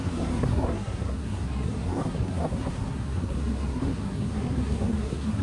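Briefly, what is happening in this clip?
Wind buffeting the microphone over the steady low drone of a ferry's engines, with water rushing and splashing in the boat's wake.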